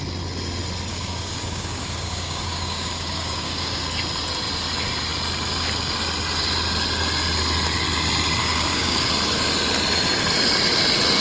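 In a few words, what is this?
steam locomotive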